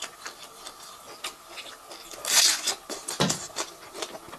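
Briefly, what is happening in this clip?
Close-miked chewing and biting of braised beef off the bone: wet mouth clicks and smacks throughout.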